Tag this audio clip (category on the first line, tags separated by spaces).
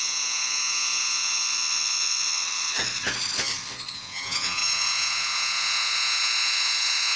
Sound effects > Objects / House appliances
banging impact violin